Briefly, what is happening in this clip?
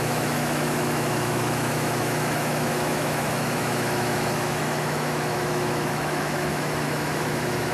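Caterpillar 3516 V16 diesel engine of a 2000 kW standby generator set running steadily at no load, a loud even drone with no change in speed.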